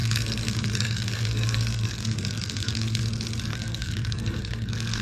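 A steady low hum with an even hiss over it, and one sharp click right at the start.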